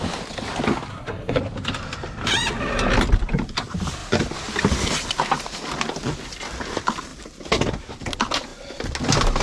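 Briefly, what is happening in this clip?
Irregular knocks, clunks and rustling from someone climbing into a camper and moving about inside, handling its door and fittings, with handheld-camera handling noise.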